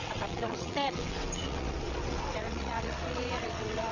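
People talking over the steady low rumble of an idling vehicle engine, which comes in about a second in.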